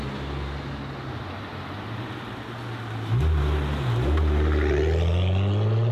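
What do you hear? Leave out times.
Nissan GT-R R35's twin-turbo V6 running at low revs.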